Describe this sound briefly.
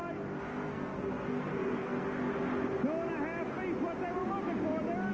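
Multi-engine modified pulling tractor running hard under load as it drags the weight sled, its engines' pitch repeatedly rising and falling.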